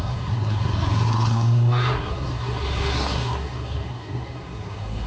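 Background road traffic: a vehicle's engine rumble swelling to its loudest about one and a half seconds in, with a short horn toot just after.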